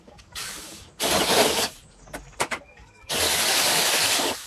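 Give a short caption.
Cordless drill with a spot-weld bit boring out spot welds in a car's sheet-steel rear body panel, cutting only the top layer of metal.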